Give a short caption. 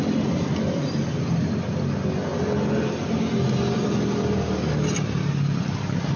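Another vehicle's engine running steadily, its hum wavering slightly.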